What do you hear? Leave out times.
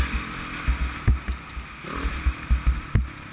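Suzuki RM-Z450 four-stroke single-cylinder motocross engine running on and off the throttle in bursts.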